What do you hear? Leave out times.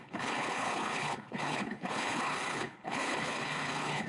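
Food processor motor pulsing.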